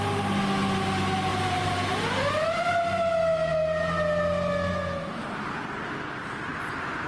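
Fire engine siren wailing over a steady low drone: the pitch slides slowly down, rises quickly about two seconds in, then falls slowly again. A little past five seconds the siren gives way to road traffic noise.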